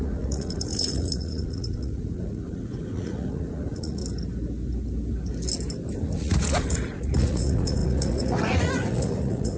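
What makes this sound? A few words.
cat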